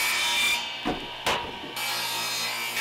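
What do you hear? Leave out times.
A table saw runs and rips a wooden board, with a steady low motor hum under the cutting noise.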